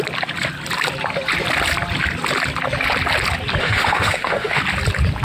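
Shallow water splashing and trickling in small irregular bursts, with a low wind rumble on the microphone.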